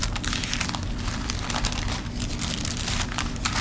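Thin Bible pages being leafed through, a continuous soft crinkling and rustling of paper.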